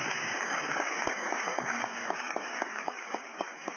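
Audience applause: many people clapping, dense at first and thinning out to scattered single claps toward the end.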